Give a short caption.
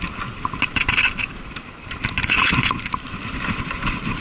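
Mountain bike rattling and clattering as it rolls fast down a rough trail, with irregular sharp knocks from the wheels and frame jolting over bumps, partly over wooden boardwalk planks.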